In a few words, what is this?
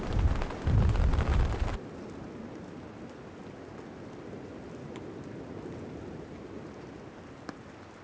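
thunderstorm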